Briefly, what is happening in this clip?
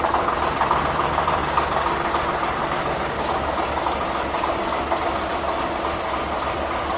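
Lister JP3 three-cylinder diesel stationary engine running steadily at a constant speed.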